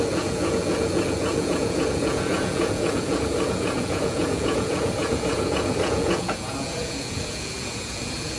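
Industrial post-bed sewing machine stitching a leather shoe upper, its needle running in a rapid, even rhythm. It stops abruptly about two-thirds of the way through, leaving a steady hiss.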